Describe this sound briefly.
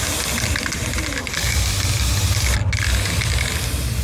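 Aerosol spray paint can hissing in long bursts, stopping briefly a few times, as green paint is sprayed onto small metal model parts.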